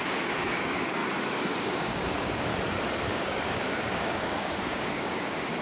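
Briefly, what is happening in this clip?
Steady rushing hiss of a shallow rocky creek with wind gusting on the microphone, swelling now and then.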